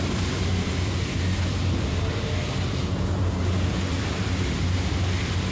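A steady low mechanical hum under a constant rushing noise.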